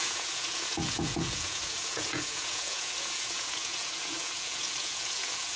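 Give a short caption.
Mutton liver masala sizzling in a steel pot.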